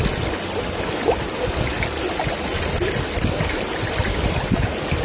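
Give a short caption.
Shallow mountain river flowing over and around boulders, a steady rush of water with uneven low surges.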